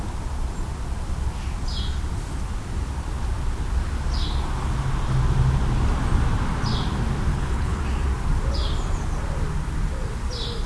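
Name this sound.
bird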